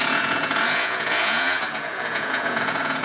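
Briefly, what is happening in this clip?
Gilera DNA 50cc two-stroke single-cylinder scooter engine running just after a warm start, on a newly fitted 80 main jet.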